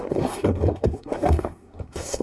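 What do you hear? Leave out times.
Hand stitching a sneaker sole: white thread is drawn through the stitch holes of an Air Jordan 1 rubber cupsole sidewall and pulled tight. The result is irregular rubbing, scraping and ticking sounds.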